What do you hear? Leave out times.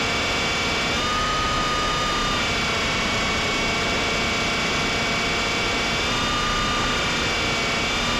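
Blade 120 SR micro RC helicopter's electric motor and rotor whining, heard loud and close from a camera mounted on the helicopter.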